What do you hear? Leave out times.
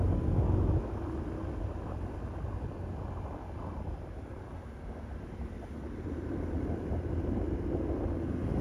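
Wind buffeting the microphone over a motor scooter riding along.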